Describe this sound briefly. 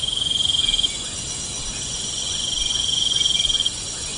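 Chorus of insects chirping.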